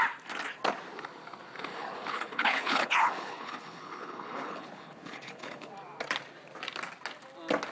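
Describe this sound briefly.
A small dog barking again and again in short sharp barks, sometimes two in quick succession, over the rolling rumble and clacks of skateboard wheels on a concrete bowl.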